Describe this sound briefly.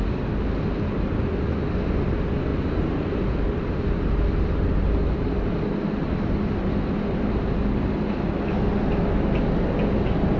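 Steady rumble of city-street road traffic, including double-decker buses.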